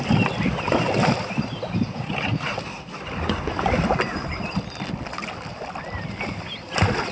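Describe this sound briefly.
Small birds chirping over irregular splashing, rustling and knocks from an angler playing a hooked fish and netting it.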